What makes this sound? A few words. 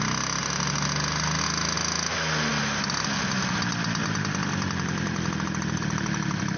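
moped engine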